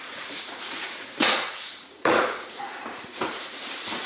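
Two short, sharp noises about a second apart, each with a rustling trail; the second fades more slowly.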